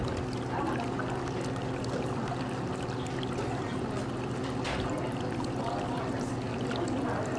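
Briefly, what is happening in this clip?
Water trickling and bubbling in an aquarium tank, with many small clicks, over a steady low hum.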